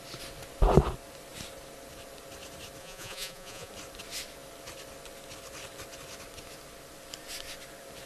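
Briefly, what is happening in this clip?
Soft scratchy strokes of writing on paper, coming and going.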